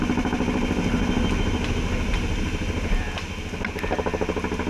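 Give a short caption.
Helicopter hovering overhead with a log slung beneath it.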